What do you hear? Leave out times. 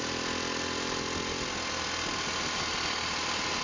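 Open beach buggy's engine running as it is driven, its note rising and falling several times with changes of speed.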